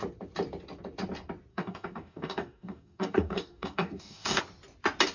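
Hand tools working a bolt on metal: a run of short mechanical clicks and clinks a few tenths of a second apart, of a kind typical of a ratchet wrench, as a transmission mounting bolt is run in.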